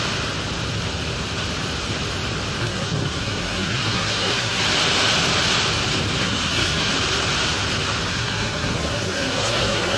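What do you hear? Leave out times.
Wind buffeting the microphone over the steady rush of a cargo ship's hull pushing through big breaking waves and spray.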